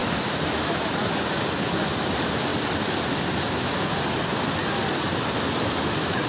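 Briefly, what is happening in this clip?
Small waterfall and rapids pouring over rocks: a steady, unbroken rush of water.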